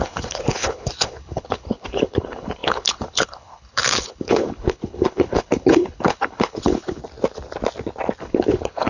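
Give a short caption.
Close-miked chewing of a mouthful of spicy stir-fried chicken (dakgalbi): a dense run of wet mouth clicks and crunching.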